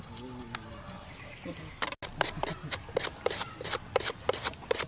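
A knife slicing quickly through a fresh root held in the hand, making sharp cutting clicks about four times a second; it starts about two seconds in. Before that there are only faint background voices.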